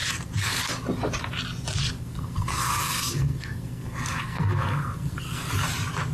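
Paper pages of a small hardback book being turned and handled close up: several soft rustling swishes, with a few light knocks of the book and hands against the table.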